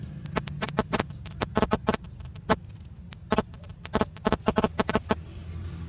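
Thin plastic drinking cup crackling as it is gripped and turned in the hand: a run of sharp, irregular clicks that stops about a second before the end.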